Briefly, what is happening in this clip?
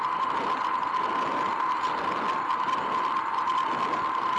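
Bicycle riding along a paved path: a steady mechanical whir with a constant high-pitched whine, without a break.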